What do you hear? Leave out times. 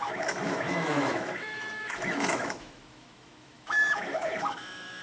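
CNC plasma table running.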